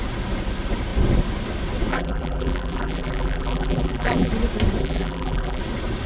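Low, steady traffic rumble heard from inside a car stopped at a red light, as a large bus drives past close by. A brief high hiss comes about two seconds in.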